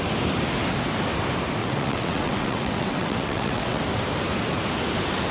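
Ocean surf breaking and churning into white water close by, a steady rushing wash.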